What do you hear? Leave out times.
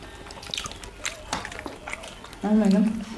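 Several people eating a meal with their hands, with scattered chewing and lip-smacking clicks.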